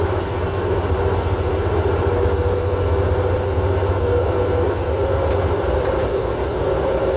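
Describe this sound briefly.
Regional passenger train running, heard from inside its rear driver's cab.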